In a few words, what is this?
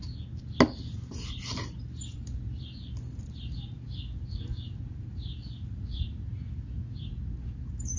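bird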